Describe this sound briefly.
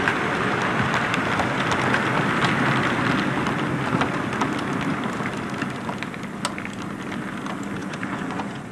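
Model trains running along the track close by: wheels rumbling and clicking over the rail joints, with a faint motor hum.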